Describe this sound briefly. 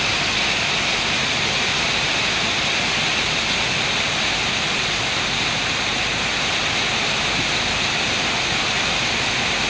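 Heavy tropical downpour: rain pouring down hard and steadily, a loud unbroken hiss with no let-up.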